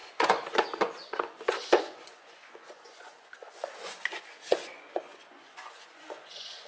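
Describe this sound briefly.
Plastic clicks, knocks and rattles of a Kia Picanto's air filter housing and intake duct being unclipped and lifted by hand, coming in irregular bunches.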